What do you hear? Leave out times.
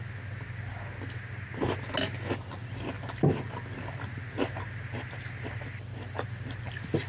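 Mouth chewing a spoonful of crunchy French toast cereal, with scattered short crunches and clicks.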